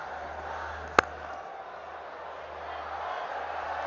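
A cricket bat strikes the ball in a single sharp crack about a second in, over a steady murmur of the stadium crowd.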